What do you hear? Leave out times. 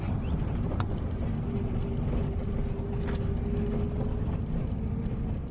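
Cabin noise of a moving van: steady engine and road rumble.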